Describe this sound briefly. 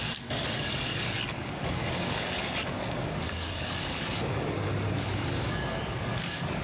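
Power ratchet whirring in several short runs as oil pan bolts are driven in.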